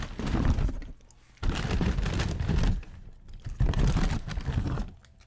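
Loud crunching of a crisp fried Quesalupa shell being chewed close to the microphone, in three bursts about a second apart.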